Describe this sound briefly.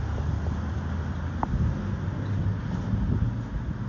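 Street traffic.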